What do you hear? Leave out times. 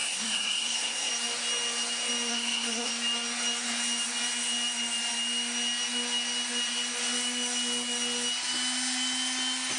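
Electric palm sander running steadily on a wooden axe handle: a constant hum with a high whine, the pad scrubbing the wood.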